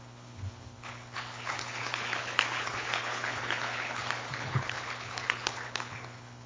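Applause from a seated group, many hands clapping, starting about a second in and dying away near the end, over a steady electrical hum.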